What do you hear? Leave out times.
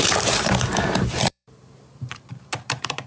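Hands pressing and kneading soft cloud and fluffy slime, making a dense run of small sticky crackles, squelches and air pops.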